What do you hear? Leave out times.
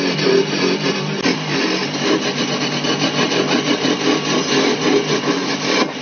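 Lathe turning tool cutting a spinning block of wood.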